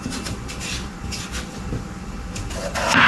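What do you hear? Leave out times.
Knife cutting unripe papaya on a chopping board: faint light clicks.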